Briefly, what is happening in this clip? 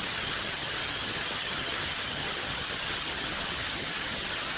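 Steady, even static hiss with no other sound in it, unchanging throughout.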